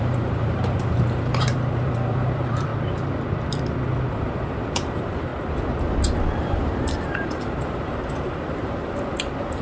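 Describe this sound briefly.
A person eating noodles and crab, with chewing and scattered sharp clicks and cracks.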